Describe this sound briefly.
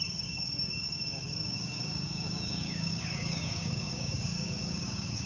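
A steady, high-pitched insect drone holds at two fixed pitches over a low rumble of background noise, with a few short downward-sliding calls now and then.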